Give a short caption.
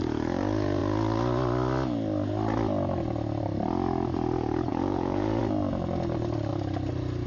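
Honda CRF150F's single-cylinder four-stroke engine.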